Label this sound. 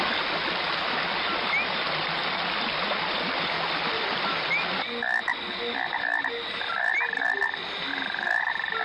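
frog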